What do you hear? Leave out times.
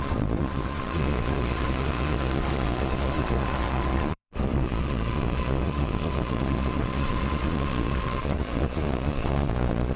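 Yamaha Tracer 700 motorcycle riding at highway speed: wind rushing over the microphone, with engine and road noise underneath.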